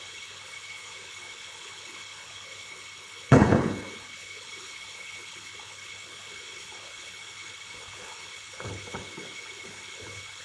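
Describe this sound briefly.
Steady sizzling from a cooking pan with oil in it: an even hiss with faint crackles. A single sharp knock.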